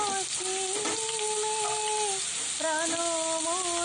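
Chopped onion sizzling in hot oil in a kadai, freshly added and starting to fry. A wavering pitched hum, with short breaks, sounds alongside the sizzle.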